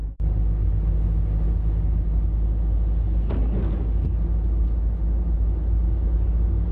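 Steady low rumble of a car being driven, heard from inside the cabin: engine and road noise. It breaks off sharply under half a second in and resumes at once.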